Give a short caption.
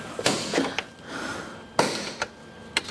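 Irregular clicks, knocks and rattles of plastic and metal parts being worked loose from a car's plastic front-end carrier with hand and cordless tools. The noise grows denser.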